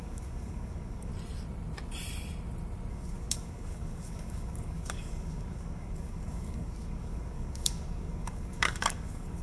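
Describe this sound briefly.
Steady low rumble of running machinery in the background, with a few faint clicks and scrapes of a metal tool on battery terminals and cable lugs.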